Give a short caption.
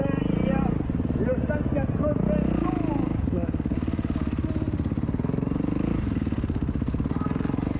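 Motocross bike engines running hard, their pitch rising and falling as they rev on and off the throttle.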